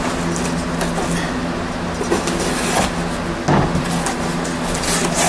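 A small cardboard shipping box being cut and opened by hand, with cardboard scraping and rustling and two sharp clicks about two and a half and three and a half seconds in, over a steady low hum.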